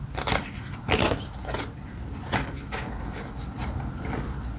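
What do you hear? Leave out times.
Tarot cards being picked up from the spread and gathered in the hands: a handful of light card taps and flicks.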